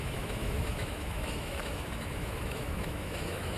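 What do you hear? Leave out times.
Steady rumbling noise of wind on a body-worn action camera's microphone while walking, with a faint low hum underneath.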